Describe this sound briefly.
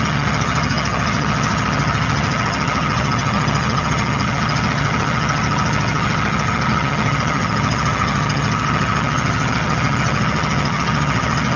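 Fishing boat's engine running steadily at an even, unchanging speed, a constant low drone with a thin steady tone above it.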